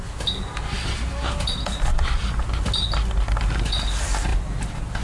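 A Harris hawk's small falconry bell clinking four times, about once a second, each a sharp clink with a brief ring, as the hawk moves on the rabbit-skin lure. A steady low rumble lies under it.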